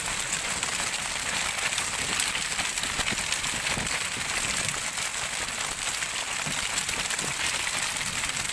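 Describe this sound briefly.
Steady rushing noise of wind and sea aboard a pole-and-line tuna fishing boat, with scattered light knocks and patters.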